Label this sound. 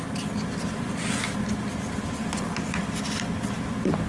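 puzzle pieces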